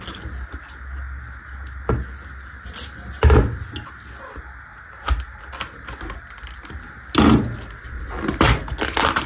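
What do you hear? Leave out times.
Crisp outer leaves of a red cabbage being cut at the base with a knife and snapped and torn off the head by hand.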